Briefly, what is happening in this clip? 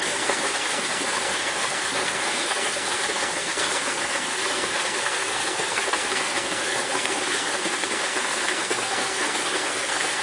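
Steady rushing of flowing stream water and a small waterfall.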